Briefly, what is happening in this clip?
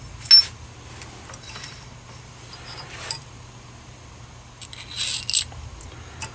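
Small steel transmission parts (gears, a needle-bearing cage, washers) clinking and clicking as they are worked off a shaft and slid onto a rod by hand.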